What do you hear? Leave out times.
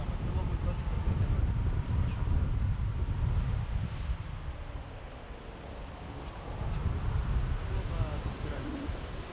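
Airflow buffeting an action camera's microphone on a selfie stick during a tandem paraglider flight.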